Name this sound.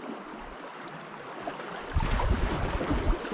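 river water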